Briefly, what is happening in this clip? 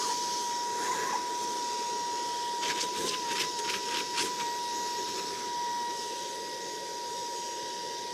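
Small corded handheld vacuum running with a steady high whine over rushing air, sucking dust out of a laptop's copper heatsink and fan housing, with a few clicks as the nozzle knocks the parts.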